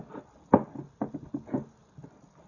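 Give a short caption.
Fluffy slime being squeezed and pulled up from a bowl by hand.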